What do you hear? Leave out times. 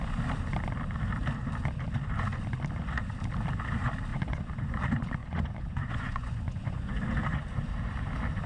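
Wind buffeting the microphone of a camera mounted on a Windrush 14 catamaran sailing fast in strong wind, with water and spray rushing past the hulls.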